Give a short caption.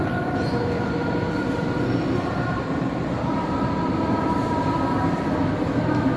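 Steady ambient noise inside a large, nearly empty shopping mall hall: a constant rumble with faint held tones drifting in the background, and no crowd chatter.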